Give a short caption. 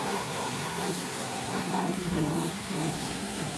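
High-pressure washer jet spraying steadily against a mud-caked tractor's rear tyre, steel cage wheel and bodywork, the water splattering off the metal and rubber.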